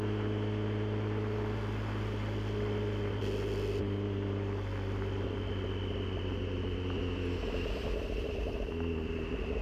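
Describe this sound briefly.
2017+ Acura NSX's twin-turbo V6 through a PRIDE valved exhaust with catted downpipes, heard close at the tailpipes.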